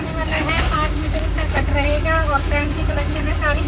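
A high-pitched voice in short, pitch-bending phrases, over a steady low rumble.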